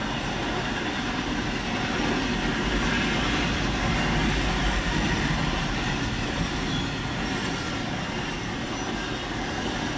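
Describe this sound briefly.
CSX intermodal freight train of double-stack container cars and trailer flatcars rolling past, its steel wheels running on the rails with a steady rumble and clatter.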